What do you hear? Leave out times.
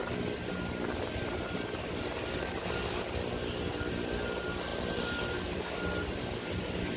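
Aircraft engine running steadily: a constant low hum with a thin high whine above it that wavers slightly in pitch.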